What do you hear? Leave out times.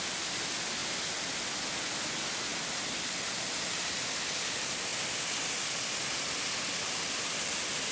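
Düden Waterfall pouring into its pool: a steady, loud rush of falling water.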